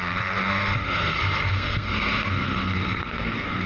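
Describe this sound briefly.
Dirt bike engine revving up and down through the throttle as it races, heard from a camera mounted on the bike.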